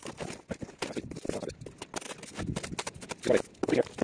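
Cardboard boxes rubbing, scraping and knocking as a boxed unit is worked out of its outer shipping carton. The knocks and scrapes come irregularly, and the loudest are near the end.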